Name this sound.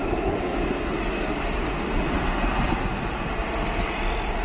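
jet engine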